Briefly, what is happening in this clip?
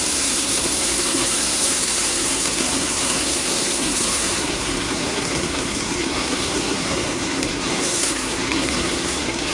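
A pressure washer's engine runs steadily while a rotary surface cleaner sprays across a concrete driveway, a constant engine drone under a dense hiss of spray.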